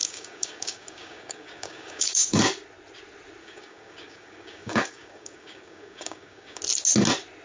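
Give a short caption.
Automatic wire stripper clicking and snapping as its jaws close on and strip thin wires, mixed with small knocks from handling the plastic mirror housing. The clicks come irregularly.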